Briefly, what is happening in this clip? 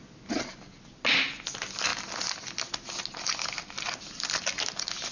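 Crinkling and rustling of a thin translucent protective wrap being handled and pulled off a small SSD enclosure.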